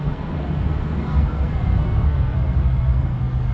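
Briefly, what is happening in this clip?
Diesel semi-truck engine running with a steady low rumble while it maneuvers a long boat trailer.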